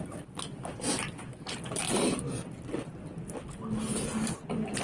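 Close-up eating sounds: people biting and chewing pieces of chicken curry, with irregular crunches and wet smacks.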